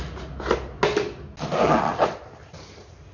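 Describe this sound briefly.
Cosmetics and bottles being moved and set down in a plastic makeup organizer: irregular clicks, knocks and light rustling of handled items.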